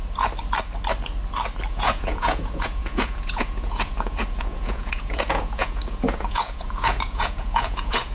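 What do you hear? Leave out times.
Close-miked eating sounds.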